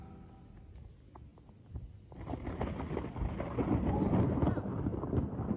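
Thunderstorm noise: a few faint taps, then about two seconds in a loud, low, rough noise sets in and swells in gusts.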